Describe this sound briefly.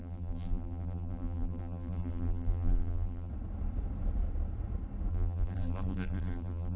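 Steady low road and tyre rumble inside the cabin of a Mercedes-Benz EQC 400 electric SUV on the move, with no engine sound.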